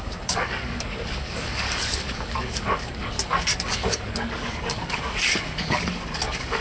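A setter and a boxer play-fighting: dogs panting and scuffling, with many short sharp clicks and scrapes of claws and bodies on a tiled floor.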